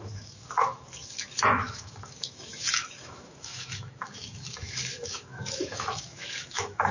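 A hand squishing and kneading a wet, oily cabbage cutlet mixture of shredded cabbage, rice flour and gram flour in a bowl: soft, irregular wet squelches, a handful of them louder than the rest.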